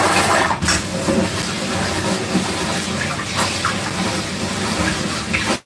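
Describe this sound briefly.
Kitchen tap running into the sink, with a few knocks of dishes.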